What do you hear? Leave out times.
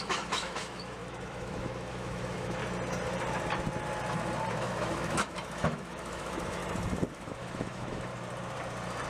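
John Deere 590D excavator's four-cylinder turbo diesel running steadily while the boom, bucket and upper structure are worked, with frequent metal clanks and knocks.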